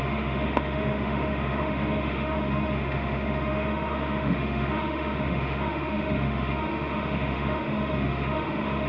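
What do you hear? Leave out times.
Diesel engine of heavy earth-moving machinery running steadily.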